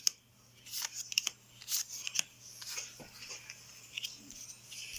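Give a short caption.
Yu-Gi-Oh trading cards being flipped through and slid over one another in the hands, a run of light clicks and rustles.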